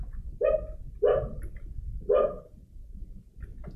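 A dog barking three times, short barks about a second apart, with faint keyboard clicks.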